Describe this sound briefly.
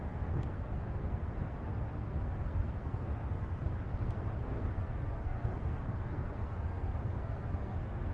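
Long freight train of container cars rolling past in a steady rumble of wheels on rail.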